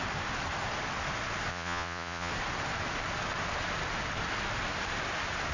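Steady dry rustling hiss of a mass of red-sided garter snakes sliding over one another.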